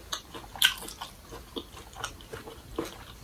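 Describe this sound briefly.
Close-miked chewing of a Thai glass noodle salad with shrimp, squid and pork roll, eaten by hand: quiet, irregular wet mouth clicks and crunches.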